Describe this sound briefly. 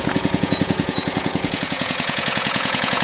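Vintage Gravely/Hahn push mower's Briggs & Stratton engine running while mowing grass, a steady, fast, even pulse. It is fitted with new points and condenser.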